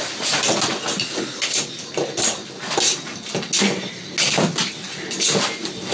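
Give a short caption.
Dogs moving about on a hardwood floor, their claws clicking and skittering, with the crackle of wrapping paper as they paw and pull at wrapped presents. The sound is a long run of short, irregular clicks and rustles with no steady rhythm.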